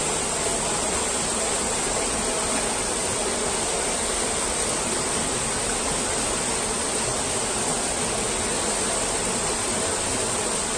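A small, fast-flowing river rushing over rocks: a steady, unbroken sound of running water.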